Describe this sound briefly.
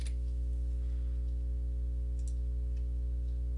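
Computer mouse clicks and keyboard keystrokes, about a dozen short clicks spaced irregularly, over a steady low electrical hum.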